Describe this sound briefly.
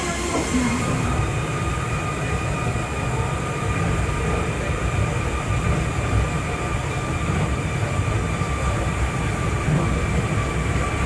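Osaka Monorail train running at speed, heard from inside the car: a steady low rumble from the rubber-tyred straddle-beam running gear, with steady high whines from the electric drive.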